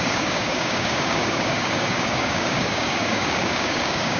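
A mountain river flowing, a steady, even rush of water.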